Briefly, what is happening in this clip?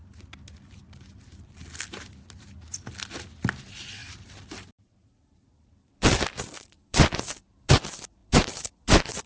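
Foamy slime in a plastic tub squished by fingers: a faint fizzy crackle of popping air bubbles over a low steady hum.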